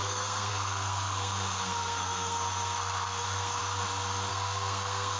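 Random orbital sander with a 240-grit disc running steadily while sanding clear filler on a carbon-fibre panel: an even hum with a hiss over it.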